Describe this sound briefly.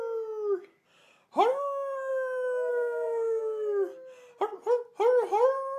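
A toddler howling like an animal.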